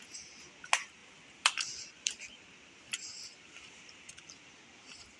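Footsteps crunching on a dry, stony trail strewn with leaves and gravel: a handful of sharp, irregular crunches, the loudest two about a second and one and a half seconds in.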